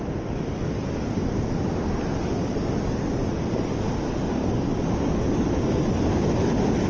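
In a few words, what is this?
ocean surf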